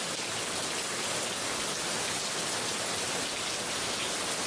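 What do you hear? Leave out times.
Steady rain falling: an even hiss with scattered small drop taps.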